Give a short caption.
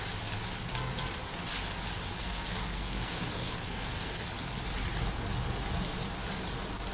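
Corned beef sizzling steadily as it fries in a nonstick pan, stirred with a spatula that scrapes and ticks faintly against the pan. It is being cooked down until the moisture is gone and the meat is dry and crisp.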